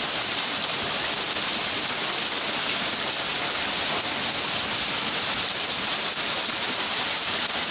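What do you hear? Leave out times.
Steady rain: an even, unbroken hiss with scattered faint ticks of drops.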